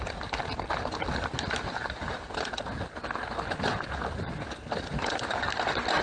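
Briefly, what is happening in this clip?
Mountain bike rolling over rocky, leaf-covered singletrack: a steady rolling noise from the tyres with many sharp clacks and rattles as the bike hits rocks and roots.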